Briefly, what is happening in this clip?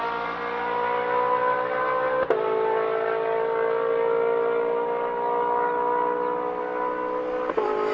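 Race car engines at high revs, a Ferrari 458 GT3's V8 among them, the pitch climbing and breaking off at each gear change.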